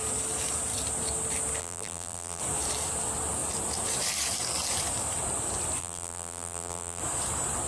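Steady, high-pitched chirring of insects in the woods, with a brief rustle of dry leaves and pine needles about four seconds in and again at the very end as a hand handles a mushroom on the forest floor.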